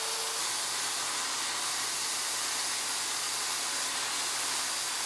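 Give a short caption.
Corded power drill running steadily at speed as the drive of a homemade mini lathe, with sandpaper rubbing against the spinning wooden tool handle.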